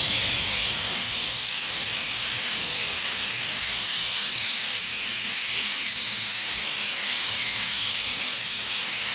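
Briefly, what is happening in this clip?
Gravity-feed Astro Euro Pro HE paint gun spraying a wet bed coat onto a car panel: a steady hiss of air and atomized paint.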